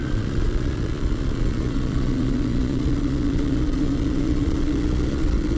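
1981 Suzuki GS1100E's air-cooled inline-four engine running under way, its pitch rising slowly and steadily as the bike gathers speed, over a constant rush of wind and road noise.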